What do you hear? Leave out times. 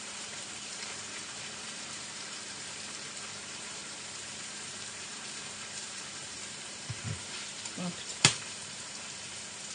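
Tofu, peas and onion cooking in a frying pan with a steady sizzle, broken by scattered knocks and clatters of handling and stirring.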